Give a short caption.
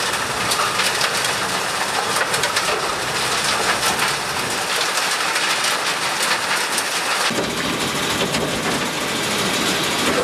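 Maskin Mekano Ls 1202 PD mobile soil screening plant running while screening topsoil: a loud, continuous rattling and clattering of soil clods on the shaking screen mesh and conveyor.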